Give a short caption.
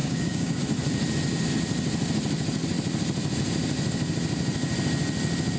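Helicopter cabin noise heard from inside.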